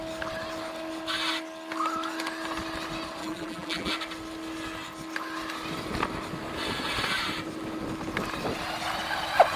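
Cyrusher Ranger fat-tyre e-bike's electric motor whining at one steady pitch as it rides over a rough grassy track, with the bike rattling and knocking over bumps and short brushing sounds from the tyres and vegetation. A sharp knock comes just before the end.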